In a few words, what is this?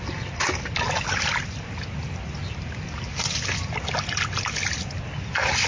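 feet in mud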